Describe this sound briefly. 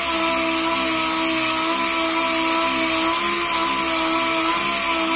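Random orbital sander sanding a round wooden dowel.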